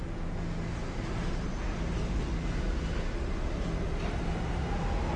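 New York City subway trains at a station platform: a loud, steady rumble and low hum. About two-thirds of the way through, a whine from a train's electric motors starts and slowly rises in pitch as the train picks up speed.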